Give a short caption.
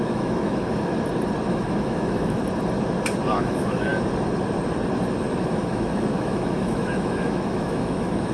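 Steady rumbling noise of a moving vehicle, with a few faint clicks.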